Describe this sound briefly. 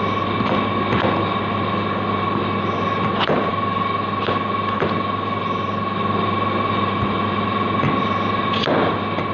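Kitchen knife cutting potatoes and onion on a wooden cutting board.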